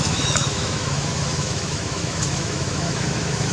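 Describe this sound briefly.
Engine drone of motor traffic on the road, swelling and fading a few times, with small high chirps over it in the first part.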